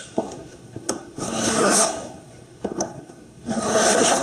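A pointed marking tool scraping across the surface of a non-stick metal pie pan in two long strokes, scoring layout lines, with a few light taps in between.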